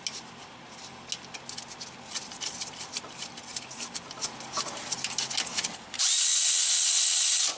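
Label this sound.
cordless ratchet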